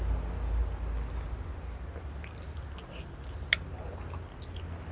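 A person eating fried instant noodles with chopsticks: a few faint clicks and smacks of slurping and chewing, mostly around the middle, over a steady low rumble.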